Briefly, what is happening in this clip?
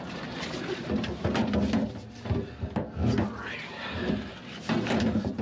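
Irregular knocks and metallic clunks with rustling, as the valves and fittings in a milk tanker's rear pump cabinet are worked by hand.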